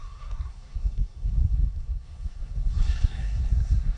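Wind buffeting an outdoor microphone: a gusty low rumble throughout. A steady tone cuts off about half a second in, and a short pitched call-like sound rises and then holds near the end.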